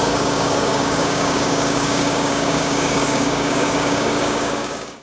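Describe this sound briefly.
Wood-Mizer LT35 portable band sawmill running steadily at speed, its engine with a strong steady hum under the noise of the machine.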